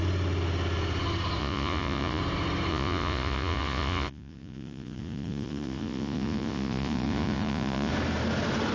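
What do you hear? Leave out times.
Toyota LandCruiser 76 Series V8 turbo-diesel running as the wagon crawls along a dirt track, its revs rising and falling.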